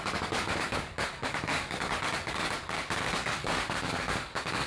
Changqing Park, Taipei City - Festivals
Traditional Festivals, The sound of firecrackers, Traffic Sound
Please turn up the volume a little. Binaural recordings, Sony PCM D100+ Soundman OKM II